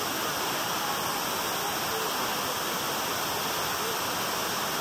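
Steady rush of falling water from a garden fountain.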